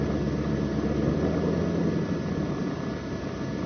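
Bell P-39 Airacobra's Allison V-12 engine idling steadily on the ground with the propeller turning.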